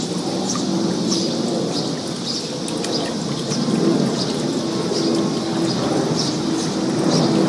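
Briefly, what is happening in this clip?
Small stone garden bubbler fountain trickling and splashing steadily, with faint high chirps repeating throughout.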